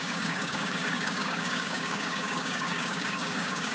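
Water trickling steadily through a commercial ice machine's water distribution system in clean mode, as ice machine cleaner fluid is poured from a bottle into the water trough.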